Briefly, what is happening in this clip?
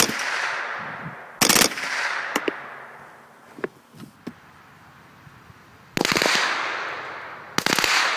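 Semi-automatic rifle bump-fired from a truck-mounted Recoil Rail pintle in short bursts of rapid shots.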